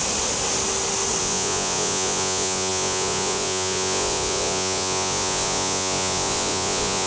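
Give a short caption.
Colines 200 bubble-film sheet extrusion line running: a steady machine noise with a constant hum.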